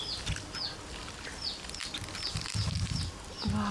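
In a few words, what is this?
bird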